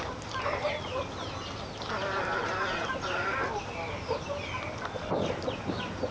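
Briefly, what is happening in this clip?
Birds calling, clucking and chirping briefly.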